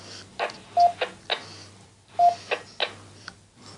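A series of sharp clicks from an air rifle scope being handled and turned, with two short beeps, about a second in and about two and a half seconds in.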